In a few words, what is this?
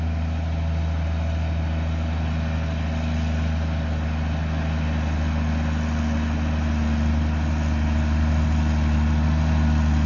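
truck engine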